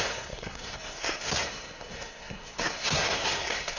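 Sharp chops of a hand blade hacking at a green sapling, about three strong strokes a second or so apart, with leaves and branches rustling between them.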